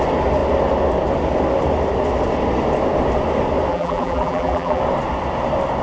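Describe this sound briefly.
CAF Urbos 3 tram running between stops, heard from inside the car: a continuous rumble and hum of wheels on rail, with a few steady tones in it and faint small clicks.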